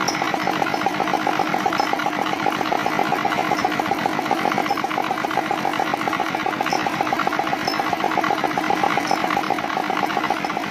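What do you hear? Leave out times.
Single-cylinder Dongfeng R175A diesel engine running steadily, its fast firing pulses even throughout.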